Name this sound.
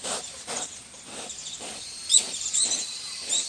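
wild boar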